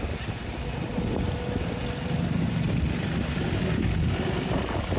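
Small vintage tractor engine running at low speed as the tractor drives slowly.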